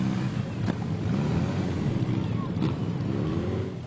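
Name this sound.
motorcycle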